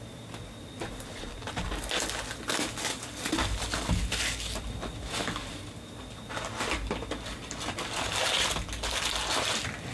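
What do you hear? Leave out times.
Foil wrappers of 2018 Bowman Jumbo baseball card packs crinkling and tearing as they are pulled from the box and ripped open, in several bursts with short quieter gaps and a few sharp crackles.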